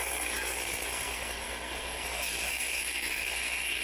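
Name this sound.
chainsaw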